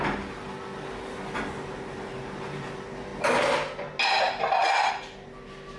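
Dishes clattering at a kitchen sink as a bowl is handled, with a few faint knocks early on and a run of loud clinks and clatters from about three and a half to five seconds in, over a faint steady hum.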